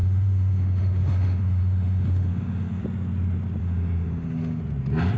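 Fiat Marea Weekend 2.4 20-valve inline five-cylinder engine and exhaust heard from inside the cabin while driving: a steady low drone that eases slightly. About five seconds in, a short rushing sound comes with a brief dip and recovery in engine pitch.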